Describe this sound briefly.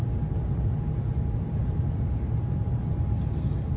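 Airliner climbing out after take-off, heard from inside the aircraft: a steady, loud low rumble of engines and rushing air, with a faint steady hum over it.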